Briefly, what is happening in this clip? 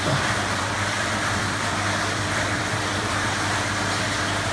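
Steady machine hum with a low electrical drone and an even hiss.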